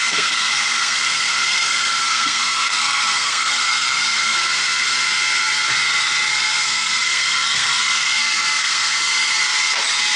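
Two small 1:48 TT plastic gear motors whining steadily as two single-wheel bump-and-go robots drive around, with several sharp knocks spread through as the robots bump into obstacles and swivel away.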